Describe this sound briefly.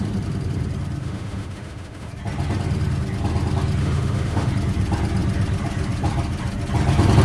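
1970 Ford F250's engine running with the throttle worked by hand at the carburetor.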